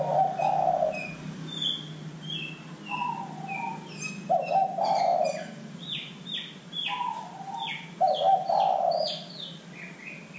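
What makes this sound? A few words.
dove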